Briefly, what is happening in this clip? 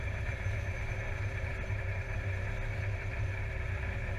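Air Tractor 402B's Pratt & Whitney PT6A turboprop engine running steadily at taxi power, heard from inside the cockpit: a low propeller drone under a constant turbine whine.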